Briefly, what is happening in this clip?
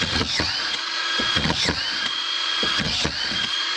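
Makita autofeed drywall screwdriver running and driving strip-fed screws into a block of timber one after another.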